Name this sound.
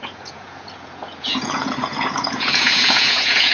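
bong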